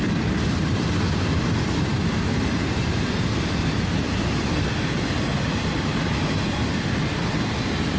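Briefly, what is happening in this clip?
Florida East Coast Railway freight train rolling past, a steady rumble of wheels on rail.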